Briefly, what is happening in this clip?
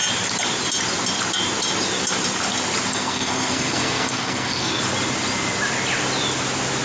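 Shiba inu lapping water from an aluminium pot.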